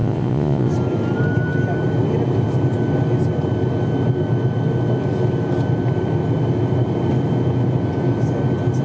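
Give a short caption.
Cabin drone of an ATR 42-600's Pratt & Whitney PW127 turboprop engines and propellers while taxiing.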